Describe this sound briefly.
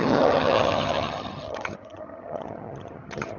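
Jet roar of USAF F-15 Eagles' twin turbofan engines on low-level passes, swelling and fading several times as the jets go by.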